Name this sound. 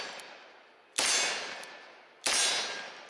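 revolver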